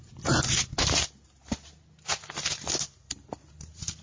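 Footsteps crunching on the dry leaves and stones of a forest trail, irregular crunches with short pauses between them.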